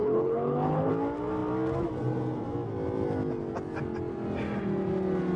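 Audi R8 V10 Plus's naturally aspirated 5.2-litre V10, with a valveless Super Sprint race exhaust, pulling hard under acceleration. The note rises for about two seconds, breaks briefly, then falls away slowly.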